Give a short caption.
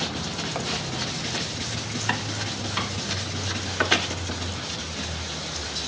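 2000-grit sandpaper on a hand sanding block wet-sanding a plastic headlight lens: steady wet rubbing strokes, with a few short clicks.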